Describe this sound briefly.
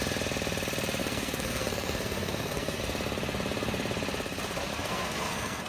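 Same 603 4WD tractor's three-cylinder diesel engine running with a fast, even clatter.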